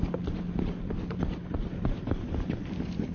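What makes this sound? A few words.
footsteps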